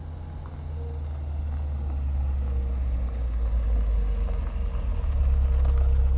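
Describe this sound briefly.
Suzuki hatchback car driving slowly up the street and pulling in, its engine running with a low rumble that grows steadily louder as it nears.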